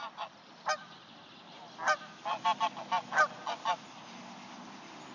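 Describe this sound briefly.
Geese honking over and over, in short single calls and quick runs of several honks, over a steady low background noise.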